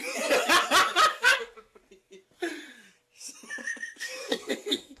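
Hearty human laughter: a loud burst of rapid laugh pulses for the first second and a half or so, then quieter laughing and giggling.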